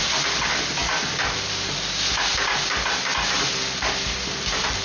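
Spaghetti sizzling in oil in a hot stainless steel frying pan as it is stirred and tossed, with a metal spaghetti server and a wooden spoon knocking and scraping against the pan many times.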